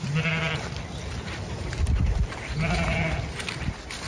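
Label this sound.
sheep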